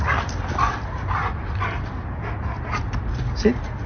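Large dog growling in short bursts, about two a second, during rough play with a person; the bursts stop about three seconds in.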